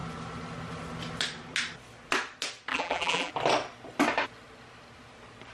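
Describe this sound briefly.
Hands working at a kitchen counter.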